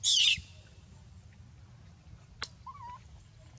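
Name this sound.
animal calls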